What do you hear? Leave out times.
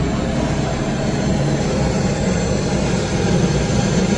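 Gas brazing torch flame burning with a steady rushing hiss, heating the copper charging-pin joint on a refrigerator compressor for brazing.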